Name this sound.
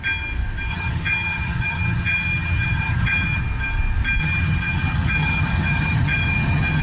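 crossing bell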